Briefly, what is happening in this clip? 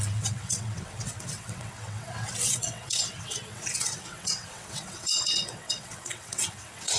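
Glitter-filled clear slime squeezed and kneaded by hand in a glass bowl, giving irregular soft clicks, pops and crackles as air pockets burst.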